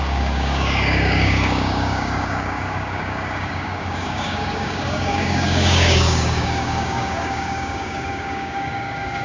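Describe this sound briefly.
Road traffic passing one vehicle at a time, each swelling and fading over a low rumble.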